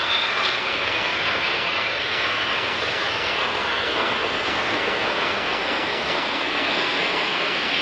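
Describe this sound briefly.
Boeing 747-400's four turbofan engines at takeoff thrust, a steady jet roar through the takeoff roll and climb-out.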